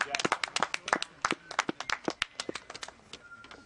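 A small group of people clapping by hand, an irregular patter of claps that thins out and fades after about three seconds.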